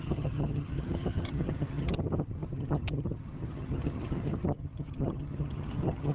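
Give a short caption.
Bicycle ride on paved footpath: wind buffeting the handlebar-mounted microphone, with tyre and frame rumble and frequent rattling knocks over bumps and slab joints in the path.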